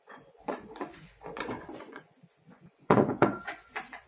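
Tableware being set down and moved on a wooden dining table: scattered knocks and clinks of dishes and utensils, with the loudest cluster about three seconds in.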